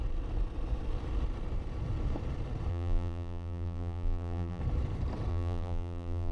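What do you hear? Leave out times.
Motorcycle being ridden along the road: the engine runs steadily under a dense, continuous rumble of wind on the microphone.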